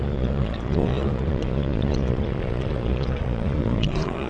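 Steady rush of water pouring over a small weir waterfall into a river pool, heard from water level.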